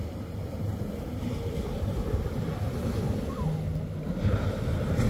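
Beach ambience: steady noise of surf and wind, with a low rumble and faint voices in the background.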